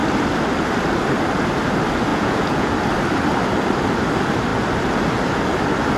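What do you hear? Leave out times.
Steady rush of shallow river current flowing past, an even noise that does not change.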